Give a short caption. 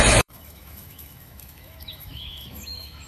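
Loud, steady roar of rushing air and jet engines from a jet-powered wing flight, with a low hum underneath.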